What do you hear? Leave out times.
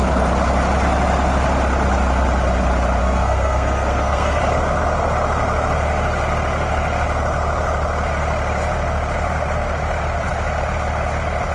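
Mahindra 275 DI tractor's three-cylinder diesel engine running steadily under load while it drives a 7-foot rotavator tilling the soil.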